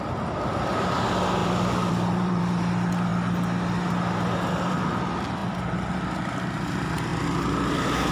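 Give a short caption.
Road traffic on a highway: cars and motorcycles passing, a steady run of engine and tyre noise with engine hums coming and going.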